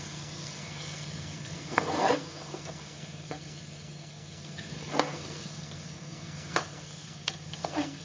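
Mutton pieces and masala sizzling as they fry in an aluminium pressure cooker, stirred with a metal spatula that scrapes and clinks against the pot a few times, sharpest about 2 and 5 seconds in, over a steady low hum. The masala has fried down until the oil separates.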